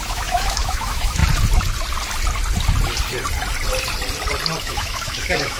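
Water from a small fountain jet spraying and trickling into a stone basin, a steady splashing with a low rumble underneath.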